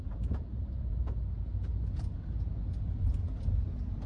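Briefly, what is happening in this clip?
Cabin noise of a Hyundai HB20 with the 1.6 four-cylinder engine and four-speed automatic, driving.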